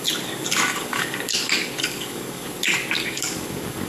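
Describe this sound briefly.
Crab leg shells being snapped and pulled apart by hand, along with wet chewing of the crab meat: an irregular run of short, sharp crackles and clicks over a faint steady hum.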